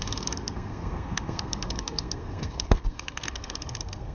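Lever-drag conventional fishing reel ratcheting in three short runs of rapid clicks, with one sharp knock about three seconds in.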